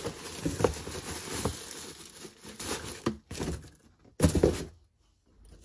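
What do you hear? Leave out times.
Packaging being crinkled and torn open by hand.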